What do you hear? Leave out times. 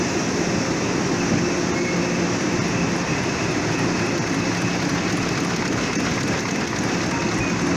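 A 2011 Heidelberg Speedmaster SM 74-4 four-colour sheet-fed offset printing press running: a loud, steady mechanical din with a faint high whine.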